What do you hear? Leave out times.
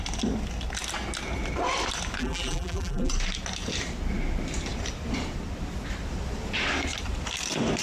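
Metal and plastic parts of a VW Polo exterior door handle and its lock cylinder being handled, giving irregular small clicks and scrapes.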